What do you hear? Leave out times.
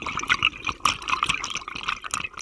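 Scuba regulator breathing underwater.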